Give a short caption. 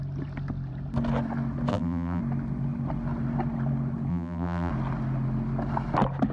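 Sea-Doo jet ski engine idling with a steady low hum.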